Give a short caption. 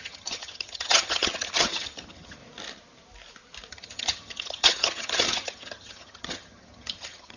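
Foil trading-card packs (2020 Panini Prizm Baseball) crinkling in the hands and being torn open.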